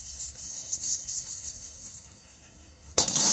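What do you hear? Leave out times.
Metal slotted spoon scraping and scooping lumps of burning charcoal.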